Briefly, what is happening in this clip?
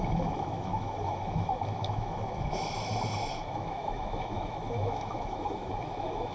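Scuba diver breathing through a regulator, heard underwater.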